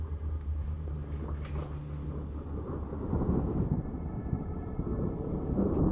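Rolling thunder rumbling, growing louder from about halfway through and loudest near the end, over a low steady drone in the first half.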